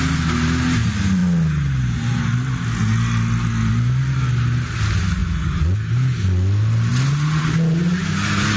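An off-road 4x4's engine labouring in deep mud, revved hard, easing off about a second in, then climbing again near the end, with a rushing hiss of spinning tyres throwing mud.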